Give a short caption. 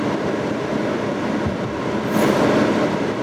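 Steady road and tyre noise inside the cabin of a 2015 Ford Mustang EcoBoost on the move, with the air-conditioning blower running on high.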